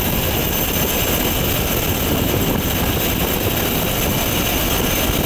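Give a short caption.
UH-60 Black Hawk helicopter in flight, heard from inside the cabin: a steady, unbroken rotor and twin-turbine rumble with faint steady whines above it.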